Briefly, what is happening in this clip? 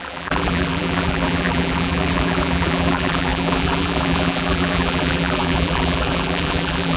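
Creek in flood, swollen by heavy rain: a steady rush of turbid whitewater.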